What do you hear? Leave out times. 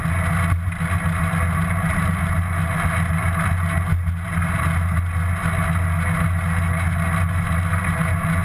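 Steady rumble and wind noise of a bicycle in motion, picked up by a GoPro action camera riding along, unchanging throughout.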